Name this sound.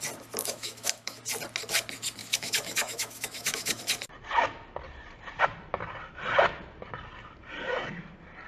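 hand plane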